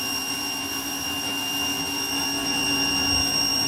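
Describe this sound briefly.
Ryobi electric pressure washer running continuously while its jet is sprayed onto concrete: a steady whine with several high tones over the hiss of the water.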